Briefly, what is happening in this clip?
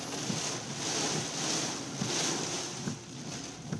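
Torrential rain drumming on a car's roof and windshield, heard from inside the car, swelling and easing in gusts.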